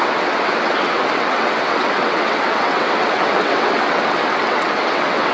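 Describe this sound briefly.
Heavy rain pouring steadily onto a street, an even hiss.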